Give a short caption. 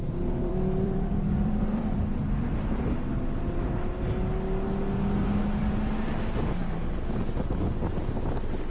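Heavy wind buffeting on the microphone over an Audi RS3's turbocharged 2.5-litre five-cylinder at full throttle on track.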